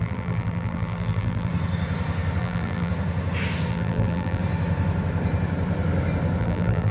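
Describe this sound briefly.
EMD GP38 diesel-electric locomotive's 16-cylinder two-stroke diesel engine running at low speed as the unit crawls past, its low drone growing louder as it comes alongside.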